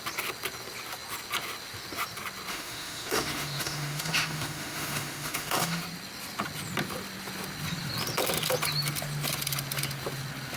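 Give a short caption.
Plastic interior trim panel of a car's rear pillar being pulled off by gloved hands: scattered sharp snaps and clicks as its retaining clips let go, with rustling and light knocks of the plastic in between.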